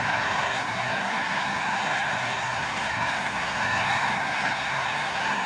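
Farm tractor's diesel engine running steadily under load while it tows a loaded trolley over a soil heap.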